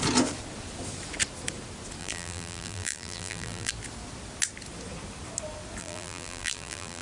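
Squire CP40 plastic-bodied combination padlock being handled, its number dials turned, giving single sharp clicks spaced about a second apart.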